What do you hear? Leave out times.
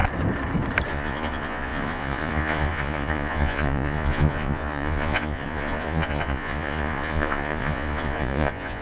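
Wind rumbling on the microphone of a mountain bike in motion, with the tyres running over a rough dirt and gravel track and small rattles and clicks from the bike over the bumps.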